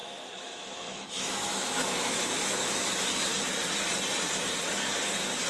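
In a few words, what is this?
propane flame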